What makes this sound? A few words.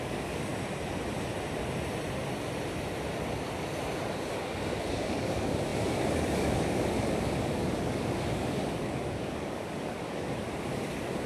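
ocean surf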